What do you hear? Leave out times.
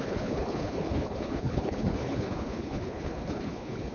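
Strong winter storm wind gusting and buffeting the microphone with a low rumble.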